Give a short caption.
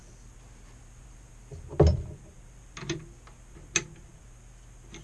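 Metal chuck key knocking and clicking in a lathe chuck as the jaws are loosened to release a small turned pine piece. There are a few sharp knocks.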